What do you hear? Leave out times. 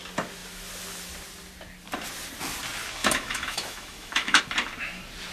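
Several short clicks and knocks at irregular intervals while hands work on a person's neck on a padded treatment table.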